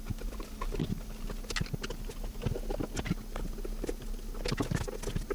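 Irregular clicks and knocks as a screwdriver undoes the screws on the back of a small plastic-cased DVD player and the unit is turned over and shifted on the bench. The loudest knock comes about a second in.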